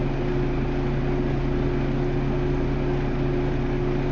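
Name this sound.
machine hum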